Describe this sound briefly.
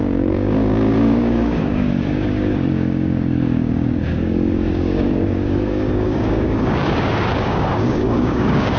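Motocross bike engine revving up and down again and again as it is ridden around a dirt track, pitch climbing and dropping with throttle and gear changes.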